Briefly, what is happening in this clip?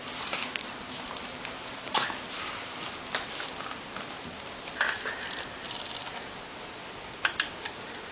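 Soft rustling of a fabric bed cover with scattered light clicks and ticks, irregular and quiet, as a cat rolls over and stretches out on it.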